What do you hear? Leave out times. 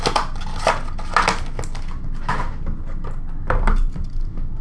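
Cardboard trading-card boxes and their packaging being handled and torn open by hand: an irregular run of crinkling, tearing and sharp taps.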